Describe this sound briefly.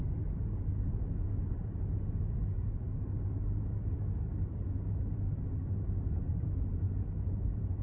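Steady low rumble of road and engine noise heard from inside a car's cabin while driving at speed.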